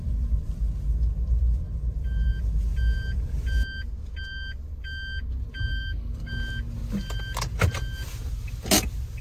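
A kei van's reverse-gear warning beeping in evenly spaced pips over the low rumble of its engine as it backs into a parking space. The beeping starts about two and a half seconds in and stops about eight and a half seconds in, followed by two sharp clicks.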